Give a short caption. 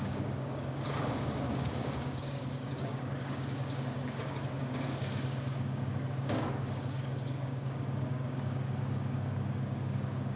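Diesel engine of a Caterpillar high-reach demolition excavator running steadily while its jaw works on concrete.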